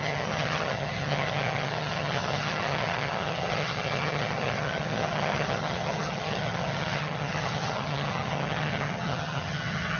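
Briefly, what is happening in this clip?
F-35B's F135 jet engine and shaft-driven lift fan running at hover power as the jet hovers in short-takeoff/vertical-landing mode, a loud, steady jet noise.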